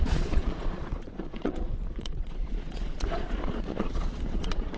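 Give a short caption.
Mountain bike riding over a rocky, stony trail: tyres rumbling and crunching over stones, with frequent sharp clicks and rattles from the bike, and wind on the microphone.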